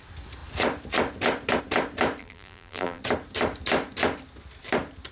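Kitchen knife slicing a new onion thinly on a cutting board: quick strokes knocking on the board, about three a second, in two runs with a short pause about two and a half seconds in.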